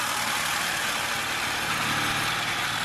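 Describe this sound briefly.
Cordless reciprocating saw cutting through a rusted exhaust pipe, running loud and steady.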